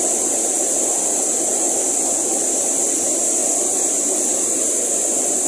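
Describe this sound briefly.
Mountain stream rushing steadily over rocks through white-water rapids.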